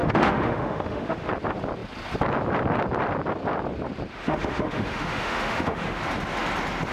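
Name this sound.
wind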